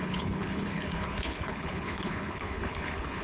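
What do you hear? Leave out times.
Scattered light clicks and taps.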